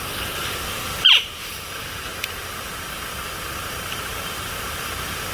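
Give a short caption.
Elk call blown by hand to call in a bull.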